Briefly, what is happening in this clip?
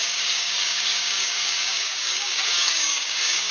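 Electric angle grinder fitted with a sanding disc, running steadily with a hum while the wooden handle of a cleaver is pressed against it, giving a rasping sanding noise.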